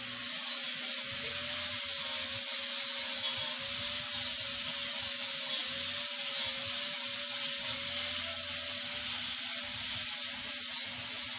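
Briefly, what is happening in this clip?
TIG welding on stainless exhaust tubing.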